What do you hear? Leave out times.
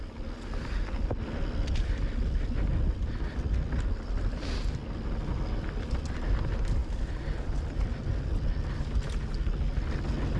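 Mountain bike riding down a dirt trail: a steady rush of wind on the microphone and tyres on dirt.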